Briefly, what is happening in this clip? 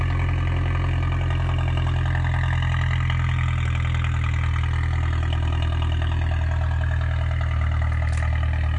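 Mercedes-Benz W204 C-Class AMG engine idling through an ORDexhaust aftermarket race exhaust: a steady, deep exhaust drone.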